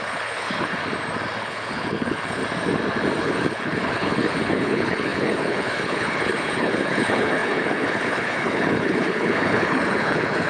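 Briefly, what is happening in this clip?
John Deere 9520 articulated tractor's six-cylinder turbo diesel running steadily under load as it pulls a tillage implement through the soil, a continuous drone that grows louder as the tractor comes closer.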